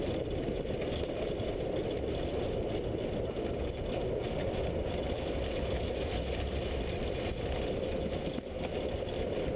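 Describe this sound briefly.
Steam locomotive 33-037, a former Yugoslav class 33 2-10-0, running along the line, heard close up from the side of the engine: a loud, steady rush of exhaust and running-gear noise.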